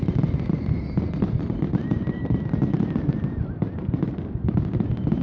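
Fireworks display going off in a dense, continuous barrage: many shell bursts overlapping with steady crackling.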